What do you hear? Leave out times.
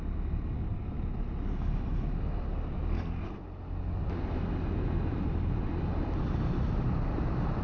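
KTM 390 Adventure's single-cylinder engine running steadily under way on a loose gravel road, with tyre noise and wind rush.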